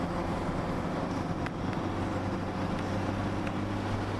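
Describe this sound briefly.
Citroën Xsara 2.0 HDi four-cylinder turbodiesel engine pulling under load, heard from inside the cabin over tyre and road noise.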